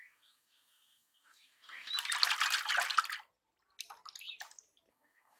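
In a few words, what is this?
water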